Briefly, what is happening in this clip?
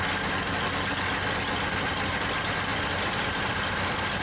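Chrysler industrial 218 flathead six in a Worthington tractor running on its first start in decades, kept going on fuel poured into the carburetor.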